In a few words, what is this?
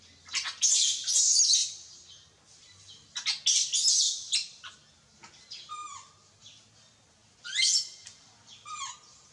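monkey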